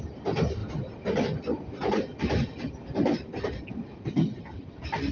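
Train wheels clattering over rail joints, a clack roughly every three-quarters of a second over a steady running rumble, heard from aboard the moving train.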